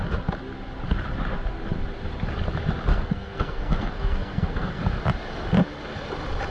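River water rushing and splashing around an inflatable kayak running a small rapid, with paddle blades slapping the water and frequent sharp knocks and splashes close to the microphone. Wind buffets the microphone.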